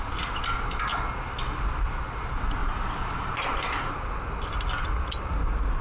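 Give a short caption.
Wind rumbling on the microphone, gusting, with scattered sharp metallic clicks and clinks of safety-lanyard hooks and hardware against the billboard's steel frame.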